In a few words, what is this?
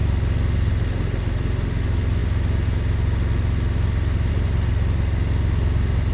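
boat engine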